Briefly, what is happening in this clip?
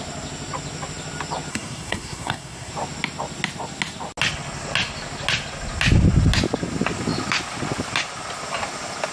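Hammer striking the top of a wooden stake to drive it into the ground.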